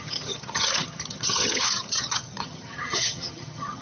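Plastic potato chip bag crinkling as it is handled, in several crackling bursts: one about a second in, a longer run from about one and a half to two and a half seconds, and a smaller one near the end.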